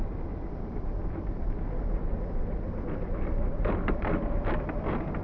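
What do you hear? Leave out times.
1/8-scale HobbyKing HKM-390 brushless electric RC motorcycles running laps on a tarmac track, heard as a steady noisy run over a low rumble.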